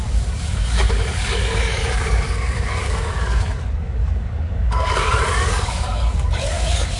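Radio-controlled monster truck's electric motor whining and changing pitch as it drives, in two bursts about a second in and about five seconds in, over a steady low rumble.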